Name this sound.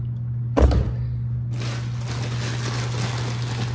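plastic packaging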